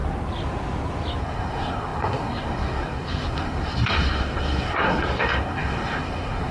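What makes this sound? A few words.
notebook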